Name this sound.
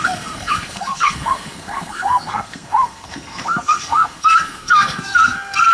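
dog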